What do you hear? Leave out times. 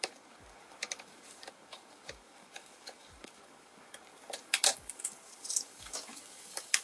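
Knife cutting ham on a wooden chopping board, with scattered taps and clicks.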